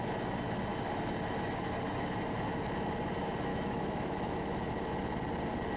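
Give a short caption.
Helicopter cabin noise in flight: a loud, steady drone of engine and rotor with a thin, high, steady whine over it.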